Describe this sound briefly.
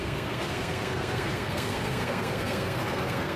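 Class 752 diesel locomotive, with its ČKD six-cylinder engine, passing close by at the head of a freight train.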